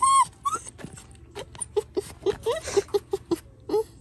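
Siberian husky puppy whining in its crate: two short whines, then a quick run of about a dozen short whimpers and yips.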